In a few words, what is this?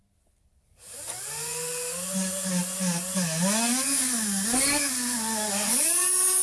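electric drill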